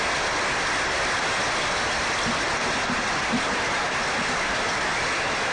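Large stadium crowd applauding steadily, a dense even clapping that holds at one level.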